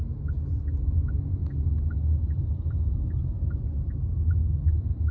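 Inside a 2023 Hyundai Sonata's cabin while driving: steady low road and tyre rumble, with the turn-signal indicator ticking evenly about two and a half times a second, its clicks alternating slightly in pitch.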